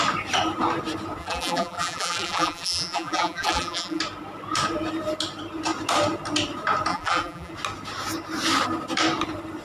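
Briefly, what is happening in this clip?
Scattered, irregular clicks and taps of a screwdriver and stiff electrical wires against miniature circuit breakers and a steel panel box as the wires are fitted to the breakers, over a faint steady hum.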